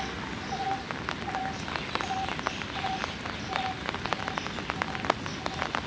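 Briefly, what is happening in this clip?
Light drizzle dripping on leaves and branches, a steady scatter of small drip ticks.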